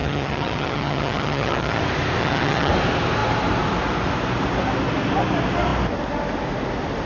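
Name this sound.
street ambience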